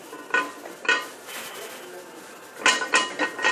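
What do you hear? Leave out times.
Metal gym weights clanking with a short ring: a few separate clinks.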